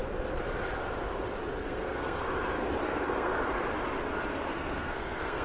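Boeing 787-9 Dreamliner on final approach with landing gear down: steady jet engine noise with a faint high whine.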